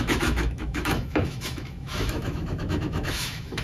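Small file rasping across the cut end of an HO-scale nickel-silver rail in quick, repeated back-and-forth strokes, squaring it off for a rail joiner connection. One sharper click about one and a half seconds in.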